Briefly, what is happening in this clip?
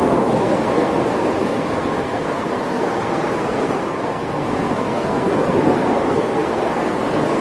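Sea surf breaking and washing onto a sandy beach.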